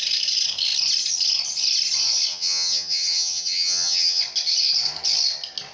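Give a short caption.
Swiftlet lure call, the recorded 'suara panggil' played from a swiftlet house's speakers: a loud, dense, continuous high-pitched twittering chatter of swiftlet chirps.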